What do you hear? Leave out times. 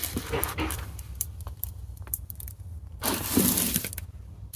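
Plastic Blu-ray cases in clear plastic protectors being slid off a shelf and handled.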